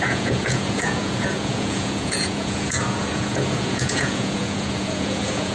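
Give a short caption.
Small metal parts clicking and tapping against a Classic Mini's cast brake master cylinder as it is reassembled by hand, in scattered sharp clicks.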